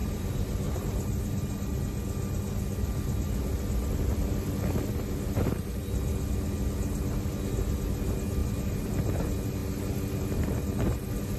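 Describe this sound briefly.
Tour helicopter's turbine and rotor running steadily from inside the open, doors-off cabin, with wind rushing past the microphone as it climbs away after takeoff. A steady low hum with a few fixed higher tones sits over the rotor rumble, growing slightly louder during the climb.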